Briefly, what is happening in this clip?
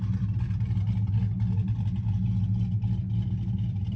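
Chevrolet Camaro driving slowly past close by.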